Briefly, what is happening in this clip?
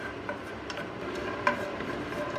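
Cashew nuts stir-fried in a little oil in a nonstick frying pan: a steady frying hiss with many small clicks and scrapes as a wooden spatula pushes the nuts around.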